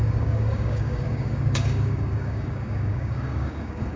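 Low, steady rumble of a motor vehicle engine running, fading near the end, with one sharp click a little under two seconds in.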